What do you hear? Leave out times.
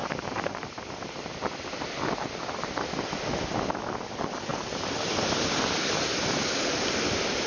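Surf breaking and washing up a shingle beach in a steady rush that swells louder in two long surges, with wind buffeting the microphone.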